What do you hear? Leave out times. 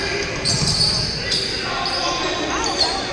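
Basketball being dribbled on a hardwood gym floor during play, with players' and spectators' voices echoing around a large hall.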